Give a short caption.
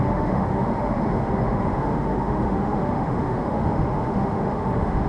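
Steady road and tyre noise of a car driving on a snow-covered road, heard from inside the cabin.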